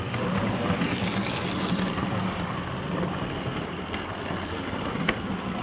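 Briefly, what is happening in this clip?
1960s-built HO-scale model steam switcher locomotive running along its track: the small electric motor and gearing whirr steadily, swelling and fading, with occasional sharp clicks.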